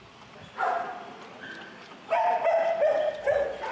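A dog whining: a short whine about a second in, then a longer, steady whine from a little past halfway to near the end.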